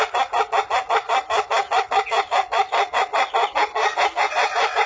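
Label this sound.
rooster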